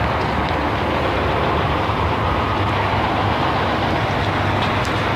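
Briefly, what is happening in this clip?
Steady low rumbling noise, with a few faint ticks.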